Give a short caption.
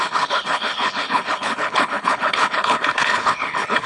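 Hand saw cutting through a wooden branch in steady back-and-forth strokes.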